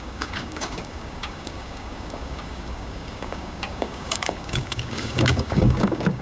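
Scattered light clicks and knocks that grow louder and more frequent from about four seconds in, with a few low thuds among them.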